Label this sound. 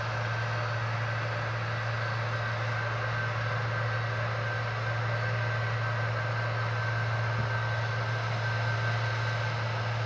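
cotton picker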